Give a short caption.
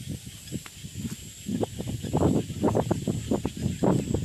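A steady high-pitched chorus of frogs and insects calling around a rain-filled pond.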